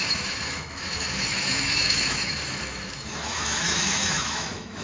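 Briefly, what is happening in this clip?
Small DC motors driving 3D-printed plastic gear trains, a loud whirring grind that swells and dips in three or four surges.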